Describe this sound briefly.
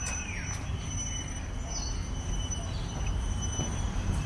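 Birds chirping and calling in short notes over a steady high-pitched insect drone, with a low rumble underneath.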